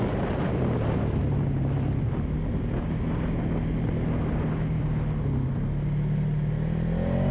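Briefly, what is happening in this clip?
Polaris Sportsman 570 ATV's single-cylinder engine running under way.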